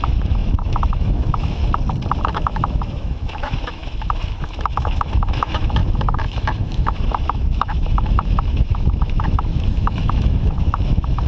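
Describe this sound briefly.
Mountain bike riding fast down a dirt singletrack, heard close from the rider's camera.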